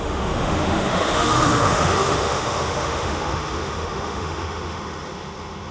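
City bus driving past close by and away over a speed hump. Its engine and tyre noise swell to a peak about one and a half seconds in, then fade as it pulls away.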